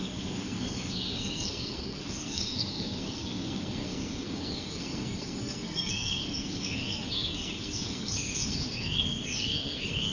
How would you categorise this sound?
Soundscapes > Nature